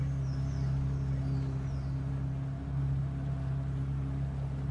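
FPV racing drone's brushless motors running at a steady hum. A few short, high, falling chirps come in over it in the first two seconds.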